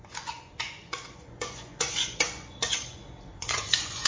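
Steel cup knocking and scraping against a stainless-steel mesh strainer as mustard paste is emptied into it: a string of irregular metallic clinks and taps.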